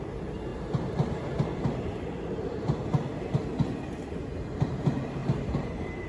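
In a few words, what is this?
train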